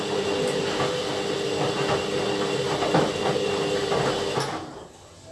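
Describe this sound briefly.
Synix 7 kg front-loading washing machine draining rinse water: the drain pump hums while water pours from the drain hose and splashes into a plastic bucket.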